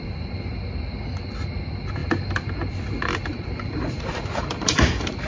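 Light clicks and taps of a hard plastic fog light cover being handled and pressed onto a Range Rover Sport's front bumper, with two sharp clicks close together a little after four and a half seconds in.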